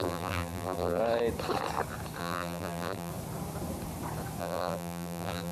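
Steady low machinery hum of the ferry Reina Olympia, with voices talking over it, loudest about a second in.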